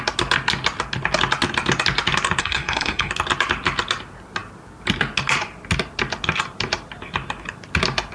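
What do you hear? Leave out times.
Typing on a computer keyboard: runs of quick key clicks broken by short pauses, with a couple of louder single keystrokes.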